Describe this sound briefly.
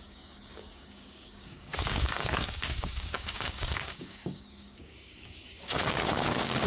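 Compressed shop air blowing through a small latex-tube air whip on an aluminium wand: two short blasts of hissing air.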